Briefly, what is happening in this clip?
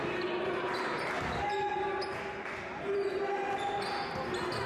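A basketball being dribbled on a hardwood gym floor during live play, under a steady wash of crowd and player voices that echo in the large gym.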